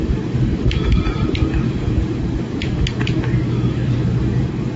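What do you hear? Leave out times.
Sharp clicks of a TV remote's buttons being pressed, about eight of them, some in quick pairs, over a low steady hum.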